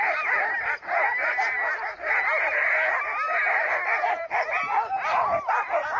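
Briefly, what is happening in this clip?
A team of harnessed sled dogs (huskies) barking, yipping and whining all together in a dense, continuous chorus of overlapping calls.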